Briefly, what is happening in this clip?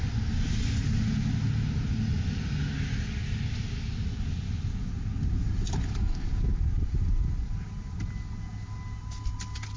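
A steady low rumble.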